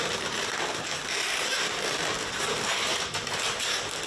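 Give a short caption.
Inflated latex modelling balloons rubbing against each other and against a round balloon as they are twisted and wrapped together by hand. It is an irregular run of scraping and rubbing.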